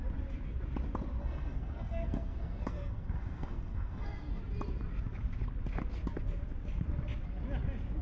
Gleisdreieck, Köln - rail triangle, field ambience
Köln, Gleisdreieck, rail triangle, field ambience, sound of tennis and soccer trainings, trains passing-by
(Sony PCM D50, Primo EM172)